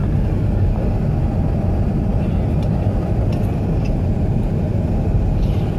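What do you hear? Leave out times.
Steady low rumble of tyre and engine noise inside a car moving at road speed.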